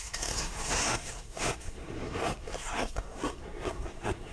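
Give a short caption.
Close-miked crunching and chewing of a slab of frosty white shaved ice: a steady run of sharp crackles and crunches.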